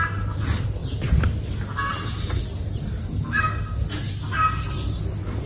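Fowl honking in short calls, about four times, over a steady low hum.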